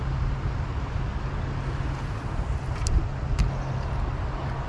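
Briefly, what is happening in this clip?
Steady rushing of a shallow creek flowing over its bed, with a low rumble underneath. A few short sharp clicks come through it.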